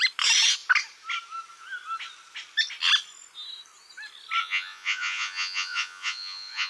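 Tropical rainforest chorus: many overlapping short chirps, clicks and whistles of frogs and birds, with a loud harsh call about half a second in.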